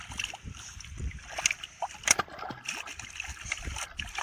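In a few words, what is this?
water splashing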